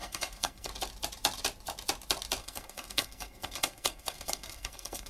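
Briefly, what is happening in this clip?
A deck of tarot cards being shuffled by hand.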